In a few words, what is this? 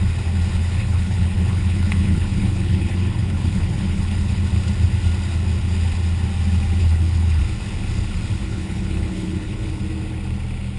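motorboat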